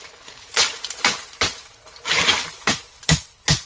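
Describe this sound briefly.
Machete hacking at undergrowth.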